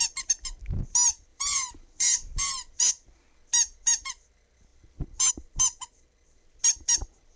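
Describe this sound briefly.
Handheld squeaky toys squeezed over and over, giving high, wavering squeaks.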